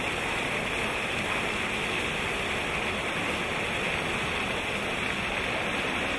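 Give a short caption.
Fountain water jets splashing down into their basin, a steady rushing patter.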